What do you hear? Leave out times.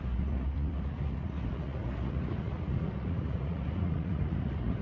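Bus engine and road noise heard from inside the upper deck of a moving bus: a steady low rumble.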